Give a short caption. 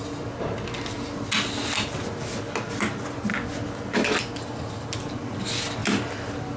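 Bar magnets of a Brother magnetic embroidery hoop clicking down onto the hoop frame through the quilt layers: a handful of short, sharp clicks at uneven intervals.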